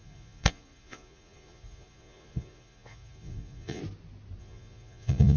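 A ball knocking and rolling on a wood-effect floor: one sharp knock about half a second in, a few fainter taps, then a cluster of quick knocks with a low rumble near the end as it comes to rest against the skirting board.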